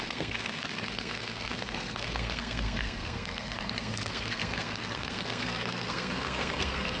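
Mitsubishi L300 diesel pickup's engine pulling up a slick, stony slope, a low hum that grows louder as it draws closer. Over it runs a steady hiss with a dense patter of small ticks.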